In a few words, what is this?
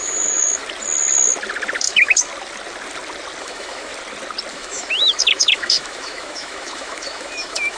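songbird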